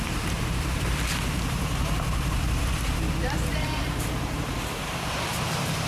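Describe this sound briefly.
Low, steady rumble of an SUV's engine as it drives slowly away, with a few sharp clicks and faint voices over it.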